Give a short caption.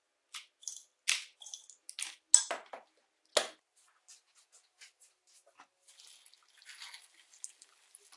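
Hard plastic tool housings and parts set down one by one in a plastic tray, a string of separate clicks and clacks with two short rustling bursts among them.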